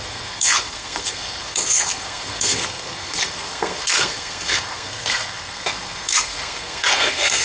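Metal spoon stirring and scraping chopped banana stem and potato around a kadhai, in irregular strokes about one or two a second, over a low steady sizzle of the vegetables frying in oil.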